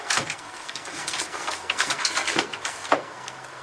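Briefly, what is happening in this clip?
A treated-pine timber leg being handled and set into place against a wall.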